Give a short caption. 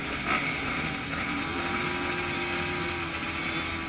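Several motocross bikes idling together behind the starting gate, riders blipping their throttles so the overlapping engine note rises and falls.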